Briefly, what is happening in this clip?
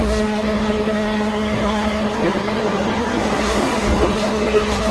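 KONE elevator car travelling upward.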